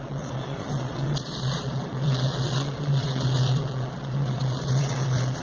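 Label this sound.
leaves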